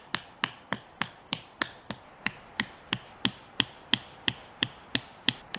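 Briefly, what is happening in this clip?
Tent pegs being knocked into the ground.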